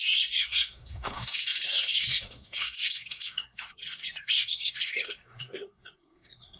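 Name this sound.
budgerigar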